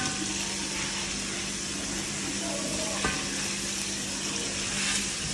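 Akara bean fritters deep-frying in hot oil in a wok: a steady sizzle, with a few faint clicks as a slotted spatula turns them. A steady low hum runs underneath.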